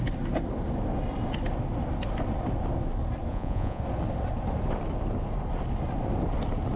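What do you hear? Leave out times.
Steady rushing wind on the camera microphone and tyre noise from a bicycle rolling along a paved path.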